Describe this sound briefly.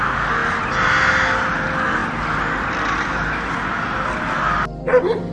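A flock of crows cawing together in a dense, unbroken chorus.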